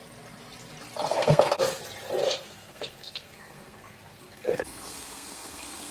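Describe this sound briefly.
Toilet flushing after being snaked with a toilet auger.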